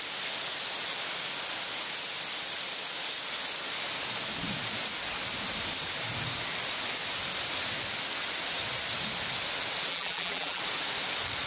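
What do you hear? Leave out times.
Heavy rain pouring steadily, splashing on the water of a rockery pond basin and on broad leaves.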